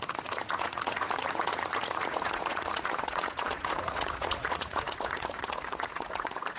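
An audience applauding, starting suddenly and easing off near the end.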